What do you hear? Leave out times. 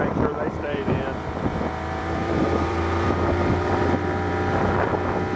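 Mercury 115 outboard motor driving an aluminum boat.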